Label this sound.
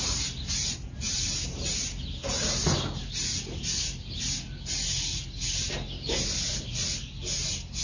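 spray can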